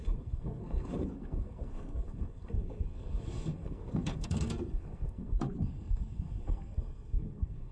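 Wind buffeting the microphone aboard a small aluminium boat, a steady low rumble, with a short cluster of knocks and rattles about four and a half seconds in as a small whiting is swung aboard on the line.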